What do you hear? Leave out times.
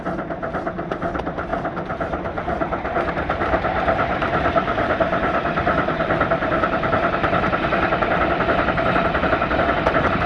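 Miniature ride-on steam locomotive running, filmed from low on its side, with a rapid regular exhaust beat.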